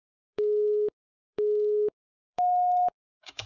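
Film-leader countdown beeps: three identical steady beeps about a second apart, then a fourth, higher-pitched beep. About a second later comes a brief burst of rapid clicking.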